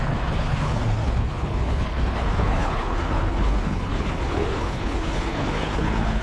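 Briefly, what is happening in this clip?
Steady rumble of a bicycle ride on pavement, heard through a GoPro action camera.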